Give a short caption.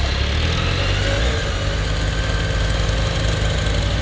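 Motorcycle engine running under the rider, heard from the saddle as the bike pulls away and rides along at low speed.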